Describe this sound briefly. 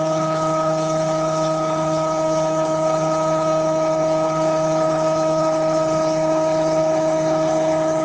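DMC2 Mini desktop CNC mill's end mill cutting a grade 6 titanium test piece under mist coolant: a steady whine at one pitch with a stack of overtones.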